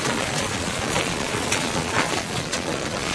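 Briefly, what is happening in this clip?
Hail and rain pelting down in a dense, steady hiss, with scattered sharper hits of hailstones.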